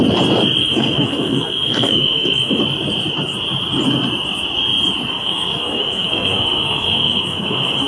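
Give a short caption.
Crickets chirping in a steady, continuous drone.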